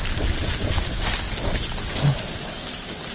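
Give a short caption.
A mesh sack of live crawfish being shaken out onto a pile on grass: the mesh rustles and the crawfish tumble out with a dense, irregular patter of small clicks.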